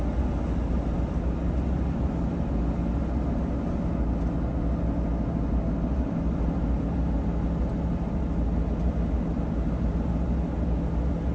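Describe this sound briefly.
Truck driving at road speed, heard from inside the cab: a steady low rumble of engine and tyre noise with a faint steady hum.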